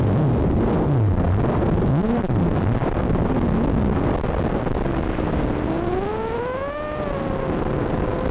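Racing quadcopter's motors and propellers over steady rushing wind noise. The motor whine swoops down and up with the throttle, rises about six to seven seconds in, and steps higher again near the end as the quad climbs under full power.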